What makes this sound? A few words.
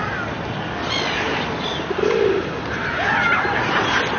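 pigeon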